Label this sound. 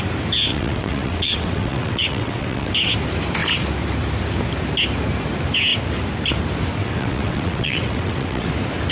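birds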